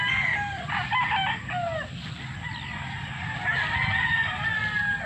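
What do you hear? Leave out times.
Many gamecocks crowing at once, their calls overlapping, with a few crows standing out louder.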